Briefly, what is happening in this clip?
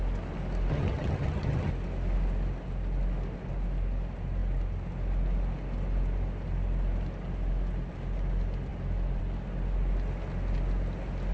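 Rain falling on a Kenworth semi truck's windshield and cab, heard from inside the cab, over the low, steady rumble of the truck's idling diesel engine, which pulses gently and evenly.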